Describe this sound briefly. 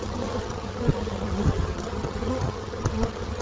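Honeybees buzzing at a hive entrance: a steady hum of many bees, with single bees buzzing loudly as they fly close past.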